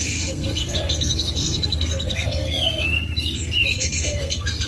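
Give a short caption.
Several caged songbirds singing at once: quick chirps and whistled phrases, rapid trills of fast evenly repeated notes, and lower warbling notes underneath, over a steady low hum.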